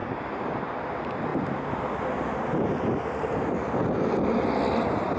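Strong wind blowing across the microphone as a steady rushing noise.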